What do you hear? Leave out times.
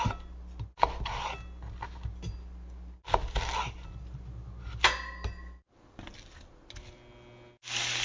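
Pork belly slices sizzling steadily in a hot nonstick frying pan as they are turned with tongs.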